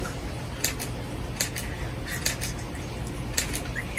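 Scattered faint sharp clicks, then near the end a few short, high squeaks from young puppies.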